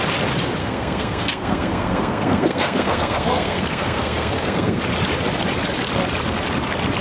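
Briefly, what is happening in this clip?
Wind buffeting the microphone over water rushing and churning against the side of a sportfishing boat, with the boat's engine running steadily underneath.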